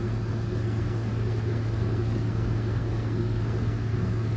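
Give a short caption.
Steady low electrical hum of aquarium equipment, such as the air pumps that run sponge filters in a fish shop, with a faint hiss over it.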